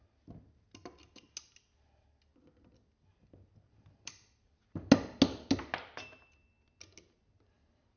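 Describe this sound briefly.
Hand tool striking metal scrap.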